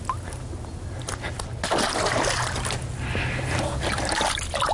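Water splashing and sloshing in irregular bursts as live bream are handled and let go into the river, with hands rummaging in the bucket for the next fish near the end.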